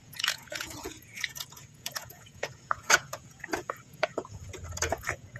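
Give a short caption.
Spaghetti simmering in a pan of sauce and liquid: faint, irregular small pops and clicks of bubbling over a low steady hum.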